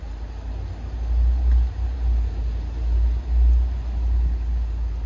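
Distant thunder: a deep low rumble that swells about half a second in, rolls on with a couple of surges and fades near the end.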